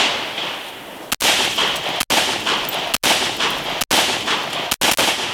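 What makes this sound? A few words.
rifle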